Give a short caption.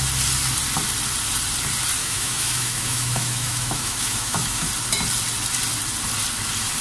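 Pork belly in soy and oyster sauce sizzling in a nonstick frying pan as it is stirred with a wooden spatula to keep it from sticking. A steady hiss of frying runs under scattered light scrapes and taps of the spatula on the pan.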